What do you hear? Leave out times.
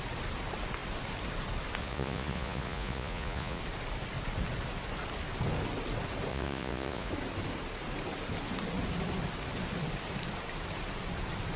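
Heavy rain falling steadily in a downpour, with low rolls of thunder swelling and fading under it several times.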